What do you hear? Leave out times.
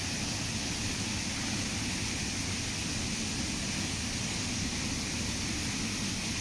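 Steady rushing of river water flowing over rocks and rapids, a constant even noise with a deep rumble underneath.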